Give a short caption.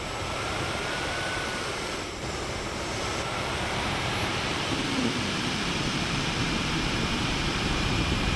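Radio-controlled model jet's engine, heard from its onboard camera, whining over a steady rush. The whine glides up and down in pitch as the throttle is worked.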